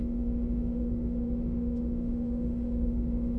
Hamm main station, the ICE train splits here. intense drone in cabin during train stop.
(tech: sony pcm d50, audio technica AT8022)